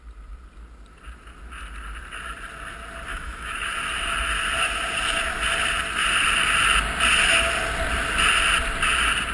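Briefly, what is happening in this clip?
Sliding down a firm, hard-packed groomed snow slope: a steady hiss and scrape of the gliding surface on the snow.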